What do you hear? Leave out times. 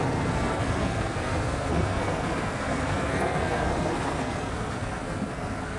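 Heavy diesel coal-haul trucks, a Volvo FH and a Scania towing multi-axle side-tipping trailers, labouring uphill on a slippery grade.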